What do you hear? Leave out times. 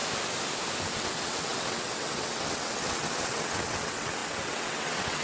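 Ocean surf on a sandy beach.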